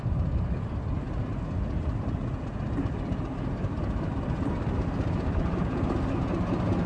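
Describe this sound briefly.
Class 14 'Teddy Bear' diesel-hydraulic D9526 passing with a brake van, its Paxman diesel engine running and wheels rolling on the rails.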